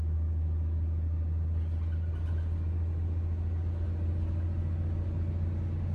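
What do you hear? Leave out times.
Cabin sound of a Mercedes-Benz O 405 NH bus under way, its M 447 hG CNG engine and ZF Ecomat automatic gearbox giving a loud, steady low drone.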